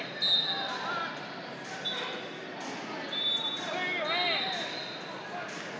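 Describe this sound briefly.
Wrestling shoes squeaking on the mat.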